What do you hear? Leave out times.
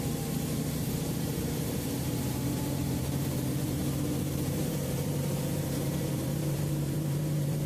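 Volvo B7LA articulated bus's diesel engine heard from inside the saloon, pulling through its ZF automatic gearbox. The engine note climbs.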